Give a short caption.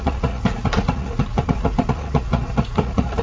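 Thick sweet and sour sauce with pork simmering in a frying pan, bubbling with rapid, irregular pops over a steady low hum.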